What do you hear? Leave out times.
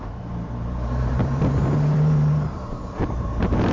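Caterpillar 6NZ inline-six diesel in a Peterbilt 389 running through its straight-piped exhaust stack while the truck drives.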